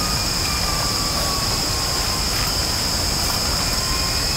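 Steady, unbroken high-pitched insect chirring, with a faint low background rumble beneath it.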